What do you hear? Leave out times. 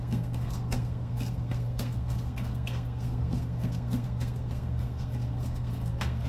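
A fork mashing ripe bananas in a glass bowl: soft squishing with irregular light clicks of the fork against the glass, over a steady low hum.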